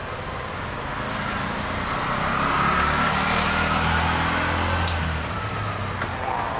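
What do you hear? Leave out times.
Road traffic going by.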